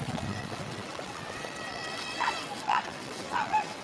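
A small dog barking three short times, about half a second apart, over the background of people talking in a crowd.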